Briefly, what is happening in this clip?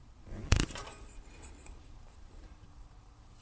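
Sharp clicks and light knocks of hand tools and a small piece of sheet metal being handled on a workbench.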